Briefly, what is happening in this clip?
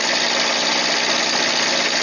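Sherline mill's spindle running with an end mill taking a roughing cut in ground A2 tool steel.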